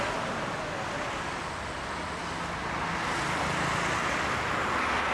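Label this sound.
vehicle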